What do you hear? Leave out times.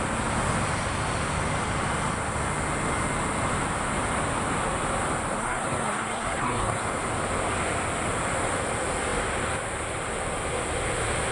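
Boeing 777 freighter's GE90 turbofan engines running at taxi power as the jet rolls along the taxiway: a steady, loud jet noise with no break.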